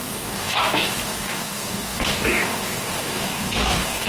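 Wire strippers working the end of an electrical wire: a few short snips and clicks roughly a second apart, with a dull knock near the end.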